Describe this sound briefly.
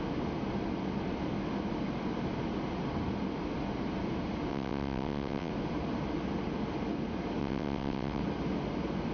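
Steady road and engine noise of a car driving at speed, heard from inside the cabin: an even, low-pitched noise with no distinct events.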